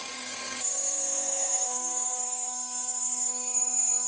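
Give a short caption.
CNC machining-centre spindle running an end mill through aluminium profile, milling a slot: a steady high-pitched whine over a lower cutting tone.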